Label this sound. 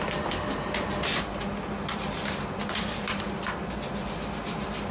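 gas stove igniter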